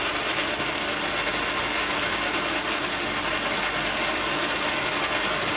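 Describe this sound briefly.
Crackling volcano firework fountain burning: it starts faint.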